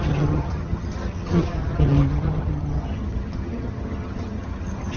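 Common wasps (Vespula vulgaris) buzzing in flight at the entrance of their underground nest. Several overlapping wing-buzzes rise and fall in pitch as the wasps fly in and out past the microphone.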